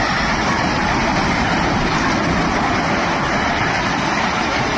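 A steady rushing roar with no separate crashes standing out.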